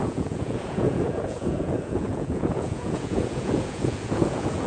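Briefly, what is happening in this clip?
Ocean surf washing onto a beach, with wind buffeting the microphone.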